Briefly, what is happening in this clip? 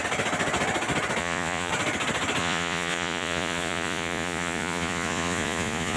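A fishing boat's engine running with a fast, steady knocking.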